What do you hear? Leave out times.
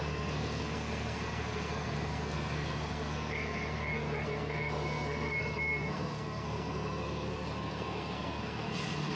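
A heavy road vehicle's engine running close by as a steady low drone.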